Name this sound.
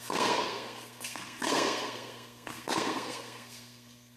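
tennis ball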